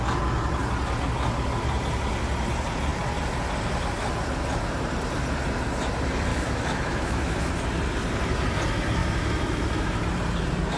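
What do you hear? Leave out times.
Heavy diesel trucks running, a steady low engine sound mixed with road traffic noise.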